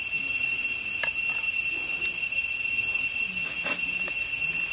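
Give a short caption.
Cicadas droning in one steady high-pitched chorus.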